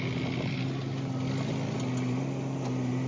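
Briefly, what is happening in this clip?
Swaraj 742 XT tractor's three-cylinder diesel engine running steadily under load as it drives past pulling a trolley loaded with mud.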